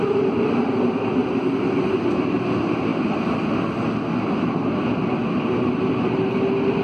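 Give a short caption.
Cabin sound of a CAF NS-07 rubber-tyred metro train pulling out of a station into the tunnel: a steady rolling rumble with a traction-motor tone that rises, dips a little and rises again as the train gathers speed.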